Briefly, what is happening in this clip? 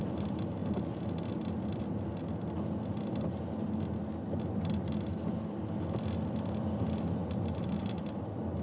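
A car driving at low speed on a wet road: steady engine and tyre noise throughout.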